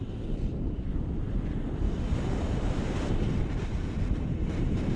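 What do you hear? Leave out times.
Airflow of a tandem paraglider's flight buffeting the camera microphone.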